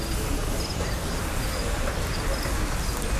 berlin, gropiushaus, walk - inner circle
a walk in the inner circle from right to left